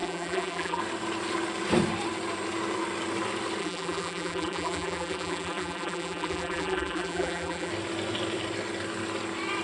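Beef mince simmering in an open aluminium pressure cooker on a gas stove: a steady hiss with a low hum under it, and one sharp clink about one and a half seconds in.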